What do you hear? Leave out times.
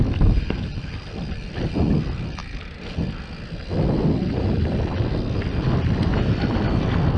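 Mountain bike rolling over a rough dirt trail.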